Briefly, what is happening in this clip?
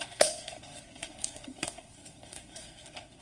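A utensil stirring half-activated glue slime in a clear plastic bowl: irregular clicks, taps and scrapes against the bowl's sides.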